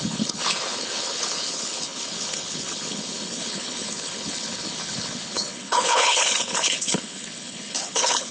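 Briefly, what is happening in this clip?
Drumstick-leaf pakoras sizzling in hot oil in an aluminium kadai, the crackling sizzle that tells they are cooked through.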